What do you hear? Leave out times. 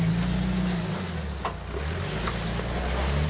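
1988 Jeep Cherokee XJ's engine pulling at low speed as the Jeep crawls over boulders. Its note rises and falls several times as the throttle is fed in and backed off.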